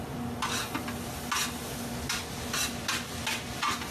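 Metal spatula scraping and clanking against a large stainless-steel pan on a propane burner as vegetables are stirred and sautéed, in a string of sharp strokes about two a second, over a steady frying sizzle.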